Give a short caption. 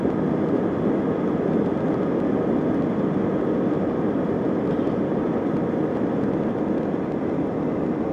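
Steady cabin noise inside an Airbus A320 moving on the ground under jet engine power.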